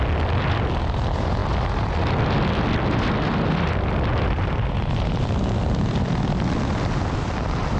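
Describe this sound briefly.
Loud, steady wind rushing over the microphone during a parachute descent under an open canopy.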